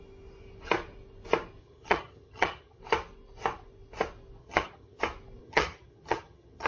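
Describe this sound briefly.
Kitchen knife chopping a tomato on a plastic cutting board.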